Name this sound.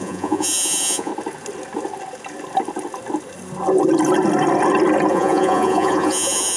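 scuba bubbles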